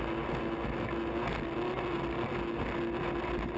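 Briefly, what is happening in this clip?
Turbine engine of an unlimited racing hydroplane running flat out, heard from inside the cockpit. A steady whine sits over a loud rush of water and wind against the hull.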